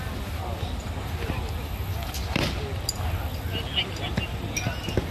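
One sharp thwack a little under two and a half seconds in, with a couple of fainter taps later: foam-padded boffer weapons striking padded shields in sparring, over faint chatter from people around.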